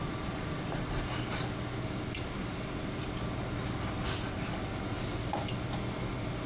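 Steady low mechanical hum of commercial kitchen equipment, with a few light clicks and taps as a knife and fork cut a cooked T-bone steak on a plastic cutting board.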